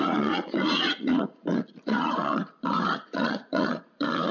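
Wild pig giving a rapid series of short, loud grunting calls, about eight in a few seconds with brief gaps between them.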